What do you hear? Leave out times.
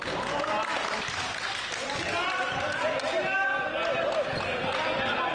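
Basketball being dribbled and bounced on a hardwood court, with short sharp impacts throughout, mixed with players' voices calling out across the game, all echoing in a large gymnasium.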